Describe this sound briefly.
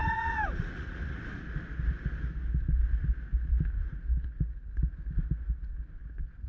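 Skis running fast down a snow slope, with heavy wind buffeting on a body-worn action camera's microphone and the ski edges scraping and chattering over the snow.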